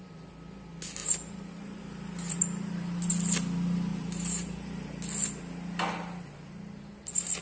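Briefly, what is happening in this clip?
Stick (arc) welding of the relief cuts on a bent square hollow steel pipe.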